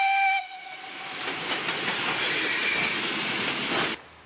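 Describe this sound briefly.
Steam locomotive starting a passenger train: steam hissing.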